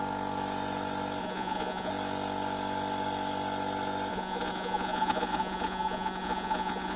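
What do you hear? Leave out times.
Aldi Workzone 24-litre piston air compressor running loudly and steadily just after switch-on, its motor and pump filling an empty tank.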